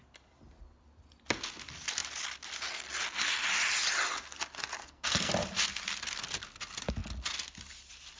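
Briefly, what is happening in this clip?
Parchment paper crinkling and rustling as hands press and smooth it into a baking sheet.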